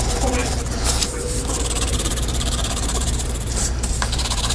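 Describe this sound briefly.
A black colored pencil scribbling back and forth on a paper plate to shade in an area: a steady, scratchy rubbing. A low steady hum sits underneath.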